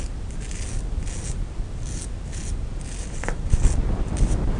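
Safety razor (Soviet 'Yunost') blade scraping through several days' stubble on the upper lip in short repeated strokes, about two a second, during the first pass of a wet shave. A light knock comes about three and a half seconds in.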